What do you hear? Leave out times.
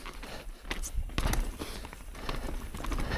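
A mountain bike rolling fast down a rough dirt trail: a steady low rumble of tyres over the ground, broken by frequent irregular knocks and clatters as the bike hits rocks and roots.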